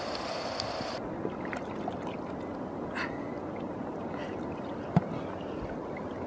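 Shallow river water sloshing and gurgling around a wading angler and a large wels catfish, with a single sharp click about four and a half seconds in.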